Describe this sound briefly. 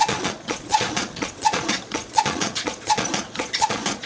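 35 hp Sadaqat horizontal diesel engine of Ruston Hornsby pattern running at a steady slow speed.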